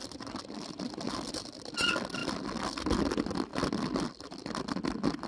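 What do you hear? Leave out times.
Cyclocross bike rattling and clattering over a bumpy dirt course, heard through a camera mounted on the bike, with tyre and wind noise; the rattling grows louder in rougher stretches.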